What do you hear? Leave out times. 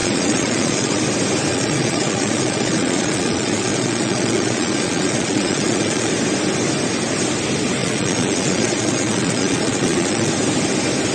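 Steady mechanical hum and hiss of a computerized heating-wire sewing machine running, its sewing head stitching as it travels across the table.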